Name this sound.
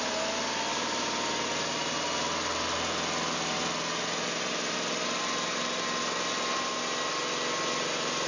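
car engine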